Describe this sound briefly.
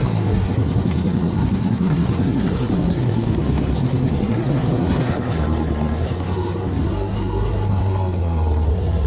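1958 Volkswagen Beetle's air-cooled flat-four engine running at idle, its note rising and falling with light revs several times.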